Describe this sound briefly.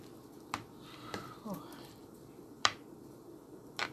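Scattered light clicks and knocks of kitchen utensils and dishes being handled at the stove.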